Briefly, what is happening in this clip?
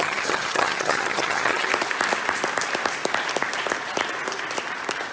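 Audience applauding.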